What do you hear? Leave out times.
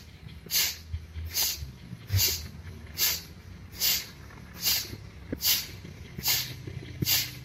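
Kapalabhati breathing.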